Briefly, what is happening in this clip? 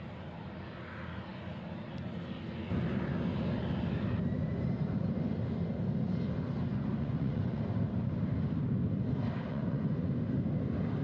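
Twin GE CF34-10E turbofan engines of an Embraer 190 jet running as it taxis and turns onto the runway.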